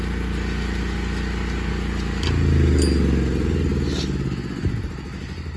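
An engine running with a steady hum, growing louder about two seconds in with wavering pitch, then fading out near the end.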